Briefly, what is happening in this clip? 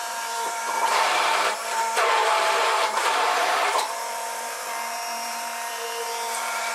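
Philips immersion blender's motor running steadily in a plastic jug of homemade mayonnaise, turning the already-emulsified egg and olive oil into a thick cream.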